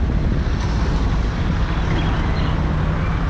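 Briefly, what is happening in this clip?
Kymco Xciting 250i scooter's single-cylinder engine under way, its note rising and falling with the throttle several times over wind and road noise.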